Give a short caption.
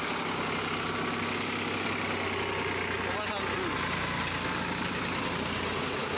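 Sonalika DI tractor's diesel engine labouring as it hauls a trailer loaded with soil up a muddy track, getting steadily louder as it comes close.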